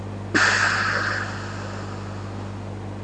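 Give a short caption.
A person breathing through scuba regulators attached to a hooded gas mask. There are two breaths.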